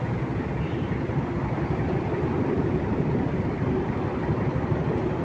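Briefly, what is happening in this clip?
Steady drone of street traffic around a stationary rider.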